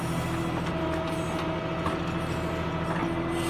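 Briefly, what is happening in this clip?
Bull backhoe loader's diesel engine running steadily under load while the backhoe digs, with a whine that comes and goes as the arm works. A few sharp knocks are scattered through it.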